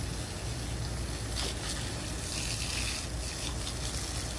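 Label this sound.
water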